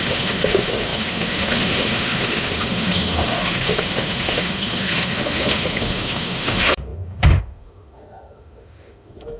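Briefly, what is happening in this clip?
Kitchen faucet running steadily, the water splashing over hands and eggs in a stainless steel sink.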